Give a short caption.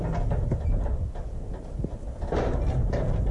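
Wind buffeting the microphone as a steady low rumble.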